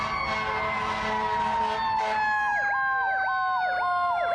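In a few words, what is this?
fire engine siren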